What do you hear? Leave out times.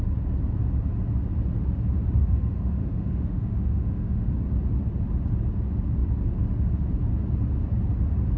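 Car cabin interior at highway speed: a steady low rumble of tyre and engine noise while cruising, with no sudden events.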